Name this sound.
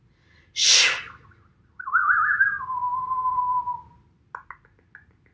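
woman whistling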